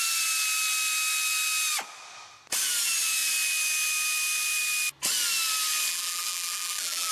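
Power tool driving a socket on a long extension, whining steadily as it spins out the 10 mm oil pan bolts. It runs in three spells of about two seconds each, and each spell starts with a quick rise in pitch.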